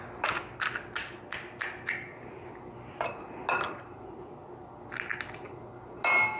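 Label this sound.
spoon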